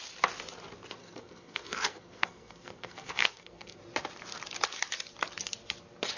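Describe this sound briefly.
Plastic wrapping crinkling and tearing in irregular bursts as the shrink wrap is pulled off a sealed trading-card box and a card pack is opened.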